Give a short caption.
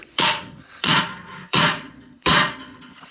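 Homemade steel hammer with wooden face inserts striking the anvil of a steel bench vise.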